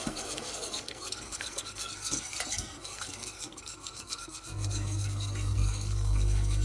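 Wire whisk stirring and scraping round a saucepan as milk is worked into a cooked flour-and-olive-oil roux for béchamel. A steady low hum comes in about four and a half seconds in.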